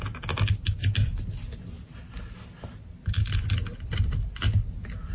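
Scattered light metallic clicks and taps of small screws being picked up and started by hand into the aluminum top cover of a Solex 34 PICT-3 carburetor.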